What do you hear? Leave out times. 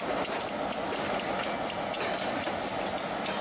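Freight train of covered hopper cars rolling slowly past: a steady rumble of steel wheels on rail, with a rapid, continuous run of clicks and clanks as the wheels pass over the rail joints.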